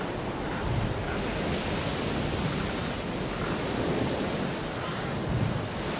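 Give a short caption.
Storm ambience: a steady rush of rain, wind and sea.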